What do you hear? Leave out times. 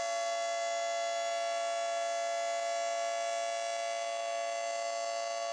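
Federal Signal 2T22 two-tone outdoor warning siren, newly restored, sounding loudly during a test. It holds a steady chord of two pitches without rising or falling.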